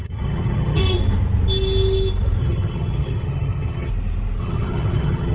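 A Bajaj RE auto-rickshaw's engine running steadily while under way, heard from inside the open cab. A horn toots twice, briefly about a second in and a little longer around two seconds in.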